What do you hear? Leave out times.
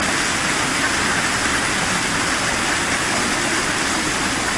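Steady rushing of running water, an even noise that does not change.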